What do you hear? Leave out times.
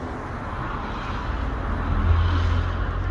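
A car driving past.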